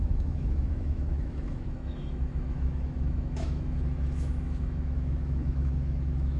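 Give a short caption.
Car engine and road noise heard from inside a moving car, a steady low rumble.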